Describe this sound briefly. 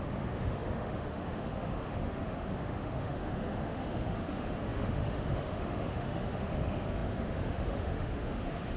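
Ocean surf breaking and washing up the sand as a steady rush, with wind buffeting the microphone.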